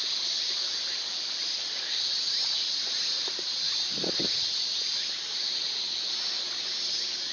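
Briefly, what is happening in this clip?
Steady high-pitched insect chorus over open water.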